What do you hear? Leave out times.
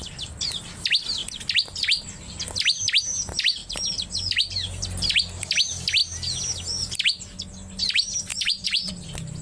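Bar-winged prinia (ciblek) singing.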